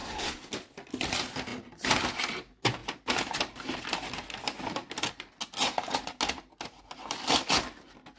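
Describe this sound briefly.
A folding knife's blade slicing and sawing into a USPS mailing envelope, the envelope crinkling and crackling in a dense run of rustles as it is held and cut: a test cut of the blade's sharpness.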